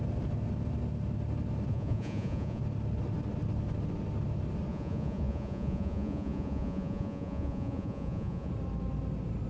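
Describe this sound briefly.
Volvo B7TL double-decker bus heard from on board: the whine of its diesel engine and drivetrain, the 'hoover' sound, rises in pitch as it pulls away, holds steady while cruising.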